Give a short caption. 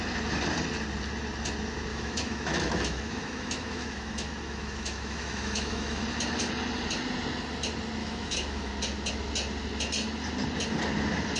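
Diesel engine of a Caterpillar tracked hydraulic excavator running steadily under working load, with scattered sharp knocks and clatter as the bucket works crushed stone.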